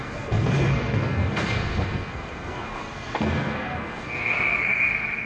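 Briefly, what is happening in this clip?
Ice hockey scramble: several sharp thuds and knocks of players, sticks and puck against the ice and boards.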